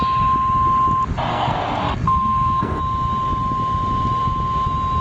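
NOAA Weather Radio warning alarm tone: one steady high-pitched tone, the signal that a warning is being broadcast. It breaks off about a second in for a short burst of hiss, then resumes, over a steady low rumble of radio noise.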